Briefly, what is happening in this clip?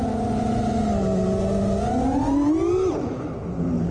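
FPV racing quadcopter's brushless motors and propellers whining, heard close from on board.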